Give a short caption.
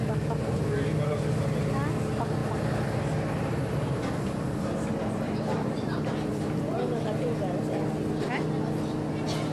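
Steady droning hum of an airliner cabin during boarding, with passengers talking indistinctly in the aisle.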